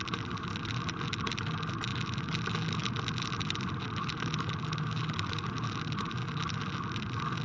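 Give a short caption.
Bicycle riding over a packed-snow path, heard through a camera fixed to the bike: a steady noise of tyres on snow with frequent small rattles and knocks from the loose camera mount.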